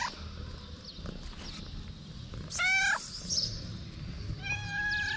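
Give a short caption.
A stray cat meowing over and over.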